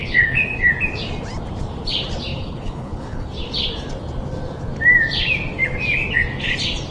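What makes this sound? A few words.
bird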